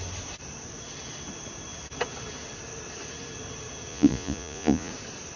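Wooden beehive parts knocking as they are handled: a light knock about two seconds in, then a few louder knocks near the end. A steady high insect chirring runs underneath.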